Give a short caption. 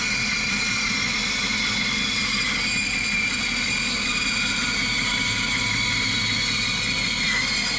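Laguna 14-inch bandsaw running and rip-cutting a small round log lengthwise, a steady blade-through-wood cutting noise with a high whine over the motor. The cut runs smoothly and cleanly, with no screaming from the blade.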